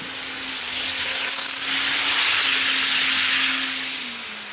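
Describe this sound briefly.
HO scale model train running laps on a layout: a steady electric motor hum that dips slightly in pitch now and then.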